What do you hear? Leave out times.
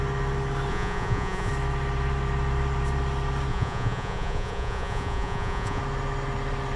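Cat 279D compact track loader's diesel engine running steadily at a constant speed, heard from inside the cab.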